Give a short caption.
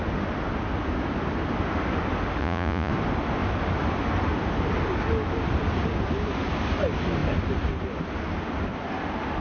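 Storm surf breaking and churning over rocks, a steady wash of noise, with strong wind buffeting the microphone.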